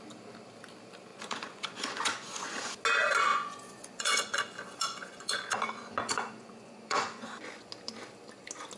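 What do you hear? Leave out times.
Kitchen handling noises as dishes, a sauce bottle and a bamboo soba mat are set out on a counter.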